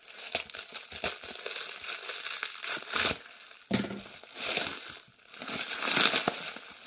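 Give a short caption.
Plastic shrink wrap around a stack of old hardback books being slit with a knife and pulled off, crinkling irregularly.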